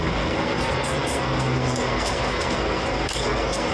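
Eating sounds at a table: a few light clicks and ticks of a spoon and chopsticks against dishes and chewing, over a steady background hum and hiss.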